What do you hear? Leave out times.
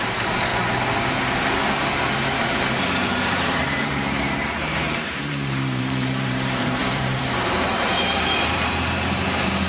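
Street traffic dominated by diesel engines of Routemaster double-decker buses and other vehicles running and pulling away.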